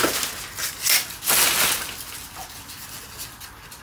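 Folding umbrella being taken out of its bottle-shaped case and opened: a sharp click about a second in, then a brief rustling swish of the canopy fabric.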